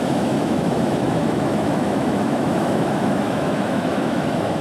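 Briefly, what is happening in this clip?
Heavy hurricane-swell ocean surf breaking and washing ashore in a steady, even rush.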